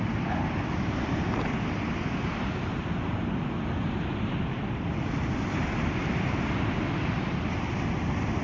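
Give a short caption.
Steady wash of breaking surf, with wind buffeting the microphone.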